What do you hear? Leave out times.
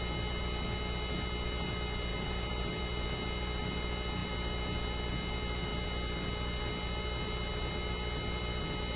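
Coast Guard rescue helicopter running steadily while it hovers: a constant low hum with several fixed high whining tones above it, heard during a basket hoist.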